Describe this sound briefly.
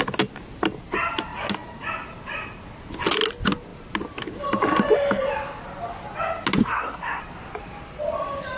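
Footsteps crunching through dry leaf litter with irregular twig snaps.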